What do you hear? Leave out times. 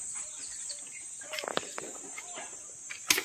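Outdoor ambience of insects making a steady high-pitched buzz.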